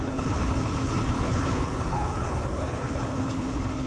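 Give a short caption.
Wind rushing over an onboard camera mounted on an FPV model aircraft in flight, mixed with the steady whine of its electric motor and propeller.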